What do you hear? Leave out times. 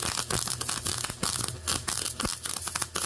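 MIG welder arc crackling steadily as it butt-welds 1/8-inch steel to 3/16-inch steel. It runs in two stretches.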